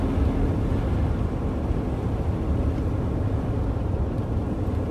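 Steady road and engine noise of a car driving at an even speed, heard inside the cabin as a low drone.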